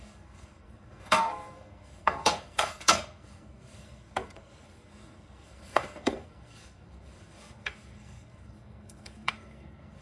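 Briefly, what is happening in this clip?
Kitchenware being handled.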